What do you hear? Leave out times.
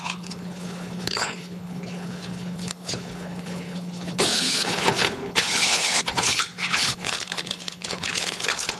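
Hands assembling a small desktop PC: repeated clicks, taps and light clatter of metal and plastic parts.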